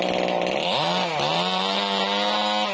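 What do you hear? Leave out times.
Two-stroke chainsaw running, mostly steady, with its engine pitch rising and falling in several swells.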